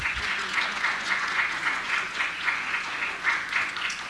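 Light applause from a small group in the room, a patter of scattered hand claps that thins out near the end. It follows a short low thump at the very start.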